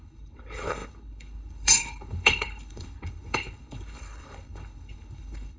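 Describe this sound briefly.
Someone eating.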